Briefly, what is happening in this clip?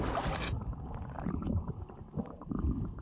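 Water sloshing and splashing at the surface of the sea.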